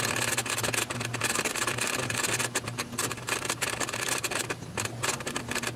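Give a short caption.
Flip-number cards of a 1980 GE Model 7-4305C flip clock radio clattering over one after another as the time is set forward, a fast, uneven stream of small plastic clicks. A steady low hum sits underneath.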